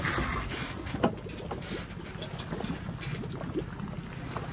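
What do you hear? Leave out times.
Boat trailer backing down a concrete launch ramp into the water, with the tow vehicle's engine running low underneath.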